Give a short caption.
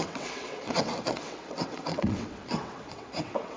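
A pen scratching on paper in short, irregular strokes as someone writes in a notebook.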